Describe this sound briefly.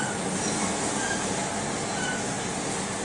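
Wire stranding machine for high-tension conductor running.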